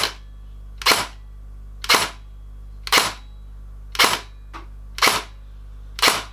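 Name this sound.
airsoft gun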